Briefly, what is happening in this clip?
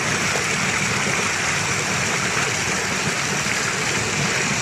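Shallow stream running over rocks: a steady rush of flowing water.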